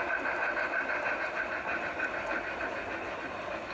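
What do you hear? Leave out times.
Sound decoder of a large-scale (G scale) model steam locomotive.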